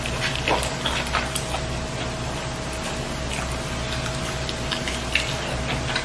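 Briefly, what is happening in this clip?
Close-miked eating sounds: chewing, lip smacks and the soft squish of fried milkfish and rice picked and eaten by hand, as many short scattered clicks over a steady background hum.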